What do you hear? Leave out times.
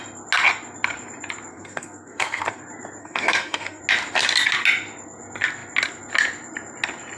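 Cooked mussel shells clinking against each other and a stainless steel bowl as the dish is handled.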